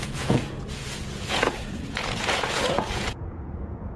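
Clear plastic bag crinkling and rustling as it is handled, with several sharp crackles. It stops abruptly about three seconds in, leaving a low steady rumble.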